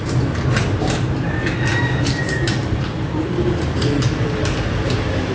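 Scattered light ticks and paper rustling from a packet of popcorn kernels being handled and emptied into a popcorn maker, over a low steady hum.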